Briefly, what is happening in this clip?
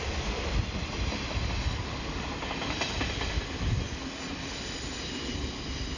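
Kiha 40/Kiha 47 diesel railcars running by, with the deep rumble of the train and clattering wheels.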